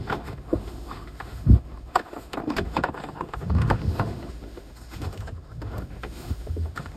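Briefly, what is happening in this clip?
Hands working in a car dashboard during a radio install: plastic trim, a switch panel and wiring connectors clicking, knocking and rattling, with cables and clothing rustling.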